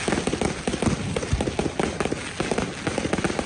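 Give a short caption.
Aerial fireworks.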